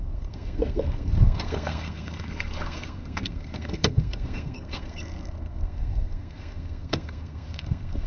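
Fishing boat on open water: a steady low rumble of wind and water, with a few sharp knocks on the boat's deck as a landing net is grabbed and handled. The loudest knock comes about three and a half seconds in, and a second one near the end.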